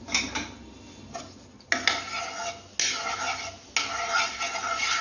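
Wooden spatula scraping around a non-stick kadai, spreading mustard oil over the pan. A light knock comes first, then three scraping strokes of about a second each, starting about two seconds in.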